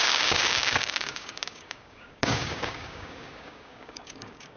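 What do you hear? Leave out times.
Aerial fireworks display.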